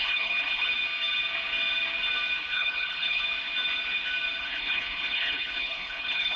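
Narrow-gauge passenger train cars rolling slowly past: a constant rushing noise with steady high ringing tones that fade and come back.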